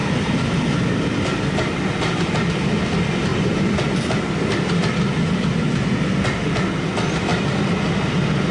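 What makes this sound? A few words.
steam train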